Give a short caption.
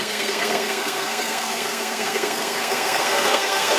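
Electric hand mixer whipping cream in a plastic bowl.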